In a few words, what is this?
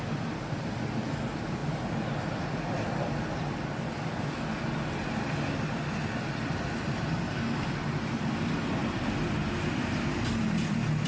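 traffic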